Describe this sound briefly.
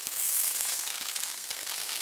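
A steady hiss with many quick crackling clicks all through, and a few faint, brief chirping tones.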